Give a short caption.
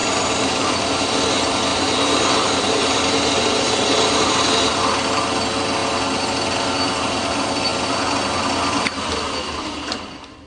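Metal lathe running and turning a flange-nut blank, the tool cutting chips from the spinning work.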